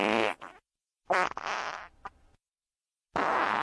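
Three short fart sounds, each under a second, with silence between them.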